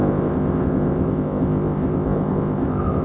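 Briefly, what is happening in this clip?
A steady outdoor rumble.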